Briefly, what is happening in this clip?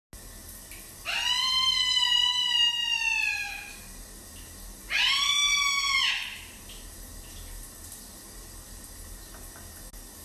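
Male eclectus parrot calling: three long, pitched calls rich in overtones.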